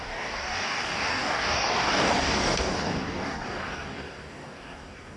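A vehicle passing on a snow-covered, slushy road: a rush of tyre noise that swells, peaks about halfway through, and fades away.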